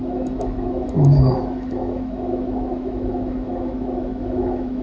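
Steady low electrical hum and hiss of the recording's background, with a short low vocal sound from the narrator a little over a second in and a few faint clicks.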